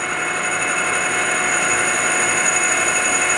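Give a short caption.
Emco V13 lathe running under power feed while a homemade O1 tool-steel boring bar takes a light 5-thou-per-side boring cut inside an aluminium tube: a steady machine whine over an even hiss.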